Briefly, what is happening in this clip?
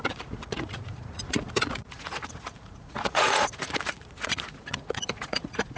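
Metal tools and car parts clinking and rattling in a run of short sharp clicks during work on a car's wheel and suspension.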